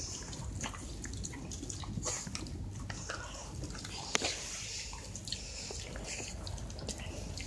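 Shiba Inu chewing a milk-flavoured dog chew on the floor: wet mouth smacking and irregular clicks of teeth.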